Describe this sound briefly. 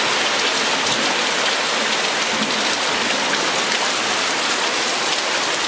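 Heavy thunderstorm rain pouring down and pelting the ground, a steady dense hiss.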